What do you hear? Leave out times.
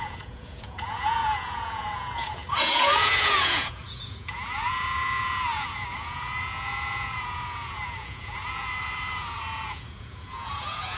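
Electric motors of a 1:14 scale RC Caterpillar 988 wheel loader whining in a series of spells, each rising in pitch, holding and falling away as the model works.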